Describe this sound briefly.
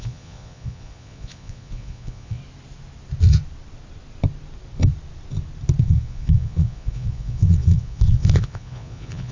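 Stickers being pressed onto and peeled off a microphone up close: irregular sticky crackles and taps with soft thumps of handling.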